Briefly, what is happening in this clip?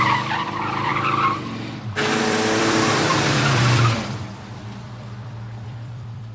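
Slammed 1967 Cadillac's engine revving hard in repeated rising and falling surges during burnouts and slides.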